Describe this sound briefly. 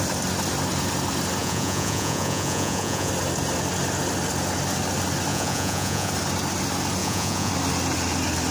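Mung bean threshing machine and the engine driving it running at a steady speed, a continuous mechanical hum with an unchanging engine note.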